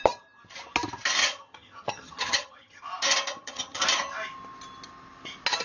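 Stainless wire tray and wire hook being handled on a portable gas heater's metal wire guard: a series of sharp metallic clinks and short rattles, with a last pair of clinks near the end.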